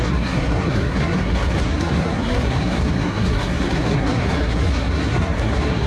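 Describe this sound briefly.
New York City Subway J train running on the elevated line, heard from inside the car.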